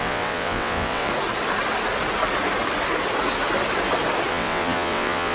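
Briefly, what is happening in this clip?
A stream of water rushing and splashing down over a jumble of boulders in a small waterfall, a steady rush of falling water.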